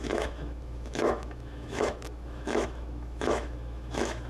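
Chef's knife chopping jalapeño strips on a plastic cutting board: six evenly spaced chops, a little more than one a second.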